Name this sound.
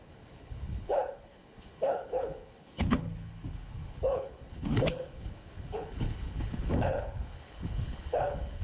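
dog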